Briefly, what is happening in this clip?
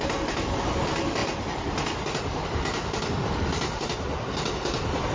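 Train Suite Shiki-shima (JR East E001 series) passing close by at speed, a steady rumble with its wheels clacking in pairs over the rail joints as car after car goes past.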